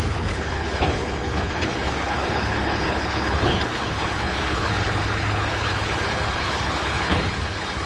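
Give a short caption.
A Kubota tractor's engine runs steadily under load, pulling a Claas Variant 465 RC round baler that is picking up and rolling hay, with the baler's machinery clattering along with the low engine hum.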